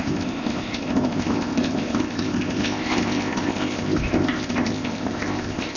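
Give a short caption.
Wort boiling in a stainless Buffalo electric boiler: a steady bubbling rumble with scattered crackles, at a rolling boil.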